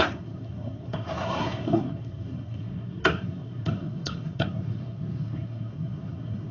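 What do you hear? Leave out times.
A metal ladle and lids clanking against large metal cooking pots of rice and curry.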